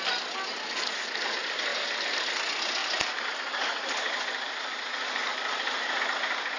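Steady engine noise from idling buses and lorries standing in a traffic queue, with a sharp click about two and a half seconds in.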